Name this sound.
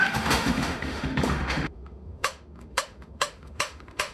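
food tin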